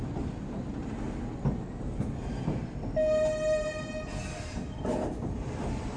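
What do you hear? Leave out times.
Passenger train running over a steel trestle viaduct, heard from an open carriage window: a steady rumble and rattle of wheels and carriage.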